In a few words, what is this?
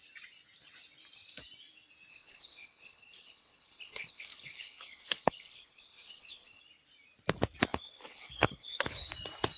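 footsteps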